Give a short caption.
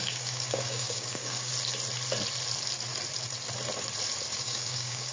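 Diced onions sizzling as they fry in hot oil in a pot, a steady hiss, with light scrapes and taps of a wooden spoon stirring them.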